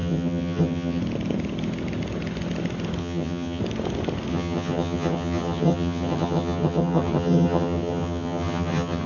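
Small motorcycle engine running steadily while riding along a road, with wind rumbling in gusts on the microphone, heavier in the second half.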